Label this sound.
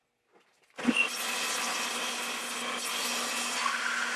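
belt sander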